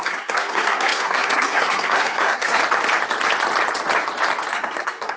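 Audience applauding at the close of a lecture: a steady patter of many hands clapping that begins abruptly and dies away near the end.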